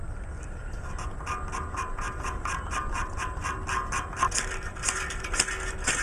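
Steel scraping along a ferrocerium rod in quick, even strokes, about three or four a second, throwing sparks onto fatwood shavings. The strokes start about half a second in and grow louder near the end.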